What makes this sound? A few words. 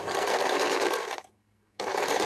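sewing machine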